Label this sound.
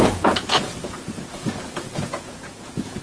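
electric screwdriver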